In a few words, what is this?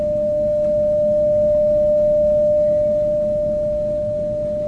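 pure tone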